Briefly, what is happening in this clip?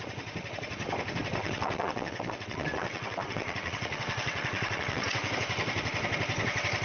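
A small engine running steadily with scattered clicks and knocks.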